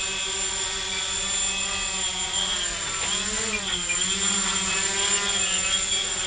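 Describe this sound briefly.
Rc Logger Eye One Xtreme micro quadcopter flying, its T-Motor brushless motors and 6x2 carbon fiber props buzzing with a whine.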